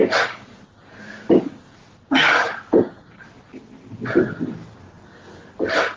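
A person breathing hard from exertion: short, forceful exhales and huffs, about six of them at irregular intervals, one near the middle a longer hissing breath.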